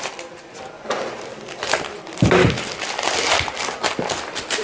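Thin black plastic delivery bag crinkling and rustling as hands pull it open: nearly quiet at first, then scattered crackles with one sharp, loud crackle about halfway through.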